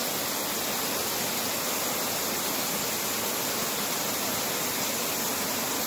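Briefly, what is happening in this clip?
Small waterfall cascading over rocks into a shallow stream: a steady, unbroken rush of falling and running water.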